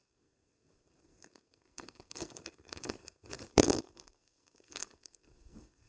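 Rustling and crinkling handling noise in several bursts, the loudest about three and a half seconds in.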